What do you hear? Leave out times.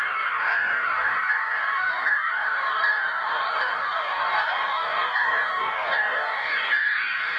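Onboard sound of a model Amtrak F40 diesel locomotive, played through a small speaker.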